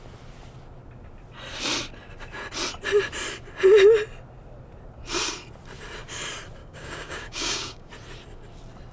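A young woman sobbing: a run of gasping, breathy sobs, with two short wavering cries a little after two and a half and three and a half seconds in, the second the loudest.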